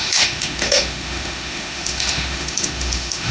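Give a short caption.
Hands unwrapping and handling a small plastic toy from a surprise egg: a few sharp plastic clicks with faint ticking between them.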